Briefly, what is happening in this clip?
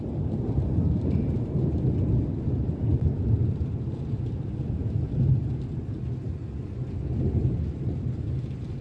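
Steady heavy rain with low rolling thunder that swells up several times.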